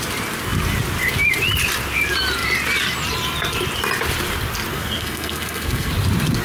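Small birds calling outdoors in short rising and falling chirps, in two spells. From about two-thirds of the way in, a low scratchy rubbing builds up: emery paper working on magneto contact-breaker points.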